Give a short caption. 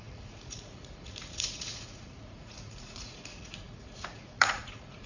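A person biting and chewing a crisp fried tortilla shell topped with lettuce: scattered small crackles and crunches.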